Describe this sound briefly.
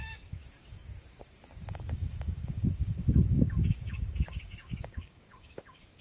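Wind buffeting the microphone in gusts over a steady, pulsing drone of insects.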